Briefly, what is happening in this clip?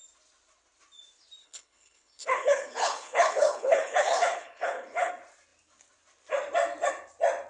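Dog barking in quick volleys.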